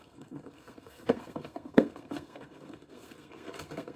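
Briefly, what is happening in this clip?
Scissors snipping and scraping through packing tape on a cardboard shipping box, with irregular crinkling and tearing of the tape and cardboard as the box is worked open.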